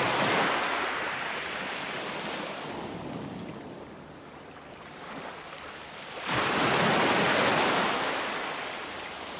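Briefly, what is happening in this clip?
Ocean surf.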